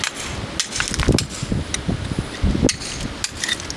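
Hammer tapping a steel chisel into mudstone: about half a dozen sharp taps, unevenly spaced, as a trench is cut around a fossil to lift it out.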